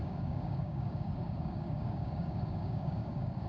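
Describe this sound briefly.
Steady cabin noise of a Boeing 777-300ER in flight, heard from a window seat: the low drone of its GE90 engines mixed with rushing air along the fuselage, even and unbroken, with a faint steady whine above it.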